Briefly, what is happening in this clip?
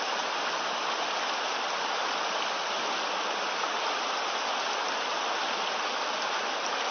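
Shallow, rocky mountain river rushing over stones: a steady, even rush of running water.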